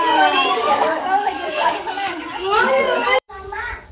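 Many girls and children chattering over one another, a dense tangle of overlapping voices that cuts off suddenly about three and a half seconds in.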